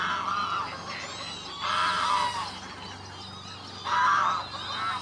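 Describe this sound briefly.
A flock of greylag geese honking, many calls overlapping.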